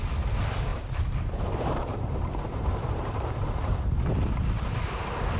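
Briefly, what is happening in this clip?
Wind buffeting a skier's camera microphone at speed, with the hiss of skis scraping and carving groomed snow swelling and fading through the turns.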